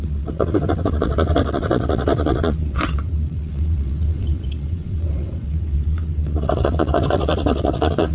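A silver earring scratched back and forth on a black testing stone, leaving a streak for an acid test of whether it is sterling silver. There are two bursts of rapid scratching, one about half a second in and one near the end, with a sharp click between them.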